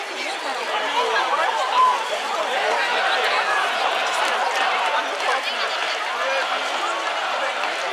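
Ballpark crowd in the stands: many overlapping voices chattering at a steady, fairly loud level.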